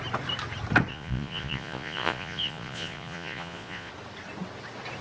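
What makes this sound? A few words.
duckling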